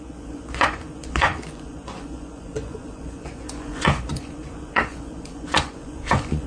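Chef's knife slicing whole shiitake mushrooms on a thick wooden cutting board: about eight irregular knocks of the blade striking the wood, the last ones the loudest.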